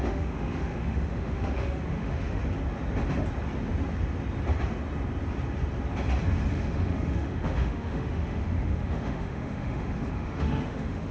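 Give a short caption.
Diesel railcar running along the track, heard from inside the car: a steady low rolling and engine drone, with irregular clicks as the wheels cross rail joints.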